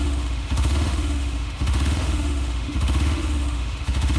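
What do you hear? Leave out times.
BSA Gold Star DB32's 350 cc single-cylinder pushrod engine running just after its first start in years.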